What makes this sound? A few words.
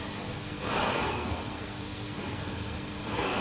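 breathing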